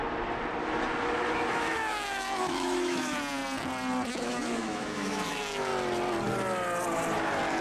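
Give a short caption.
Several time-attack race cars passing at speed, one after another. Each engine note falls in pitch as the car goes by.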